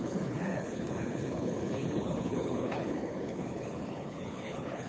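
Butane kitchen blowtorch burning with a steady roaring hiss of flame, searing the topping of a sushi bake.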